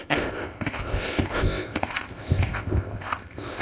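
Footsteps on a fine gravel path, a run of irregularly spaced steps.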